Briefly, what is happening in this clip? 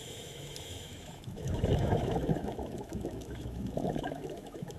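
Scuba diver breathing through a regulator underwater: a short hiss on each inhale.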